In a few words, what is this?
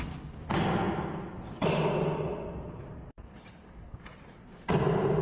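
thud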